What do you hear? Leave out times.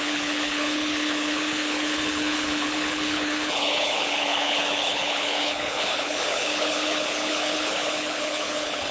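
Stainless-steel swing-type high-speed electric herb grinder running steadily, a loud whirring with a constant hum, grinding dried herbs into powder.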